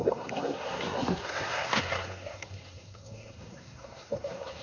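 Water sloshing and trickling as people wade and grope for fish by hand in shallow muddy water, with a louder splashing stretch about two seconds in.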